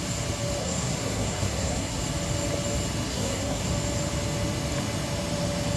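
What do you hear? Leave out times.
Distant diesel locomotive of an arriving express train.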